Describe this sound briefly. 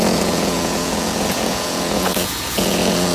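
Loose tape on a foil flex-duct joint buzzing in the air leaking from the running furnace's ductwork.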